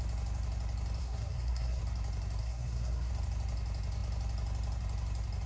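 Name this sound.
motorcycle engine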